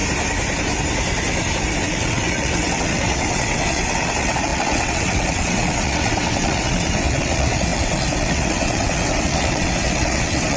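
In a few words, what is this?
freight train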